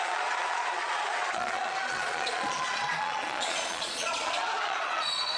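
Crowd voices and shouting in a school gym, with a basketball bouncing on the hardwood court and short sharp knocks throughout.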